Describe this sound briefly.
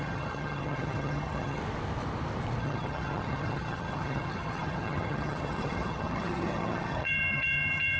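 A train rumbles low for the first part.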